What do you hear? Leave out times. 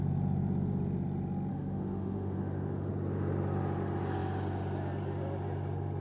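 John Deere 5204 tractor's diesel engine running steadily under load as it pulls a 22-disc harrow through the soil.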